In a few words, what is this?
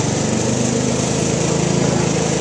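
lawn tractor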